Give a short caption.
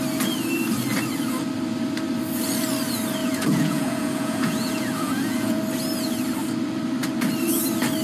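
Boston Dynamics Atlas humanoid robot's hydraulic actuators humming and whining as it moves, with three sharp knocks as it handles boxes.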